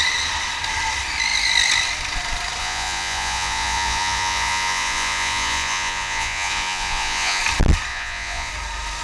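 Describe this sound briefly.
Car engines running and revving, their pitch rising and settling several times.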